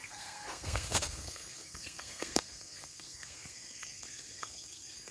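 Steady high-pitched drone of insects chirring in roadside vegetation, with soft footsteps on a paved road. About half a second in there is a louder muffled bump, and a sharp click comes a little later.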